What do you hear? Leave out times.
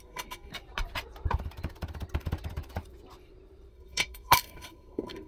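Chef's knife mincing garlic on a plastic cutting board.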